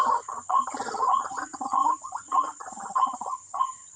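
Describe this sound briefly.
White-breasted waterhens calling.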